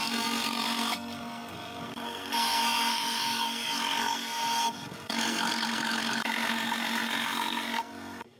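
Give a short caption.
Electric scroll saw running, its reciprocating blade cutting through a strip of dark hardwood: a steady motor hum with the rasp of the cut rising and falling as the wood is fed, dipping briefly a few times.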